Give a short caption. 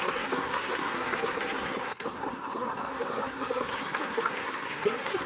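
Shallow creek water running and trickling over rocks.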